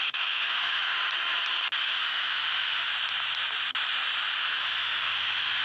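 Radio receiver hissing with static on an empty frequency between stations. The hiss cuts out briefly three times as the receiver is stepped through the band.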